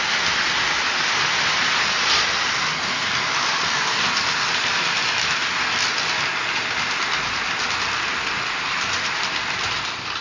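HO-scale model trains running on Bachmann E-Z Track: a steady whir of the motors and wheels rolling on the rails, with a few light clicks.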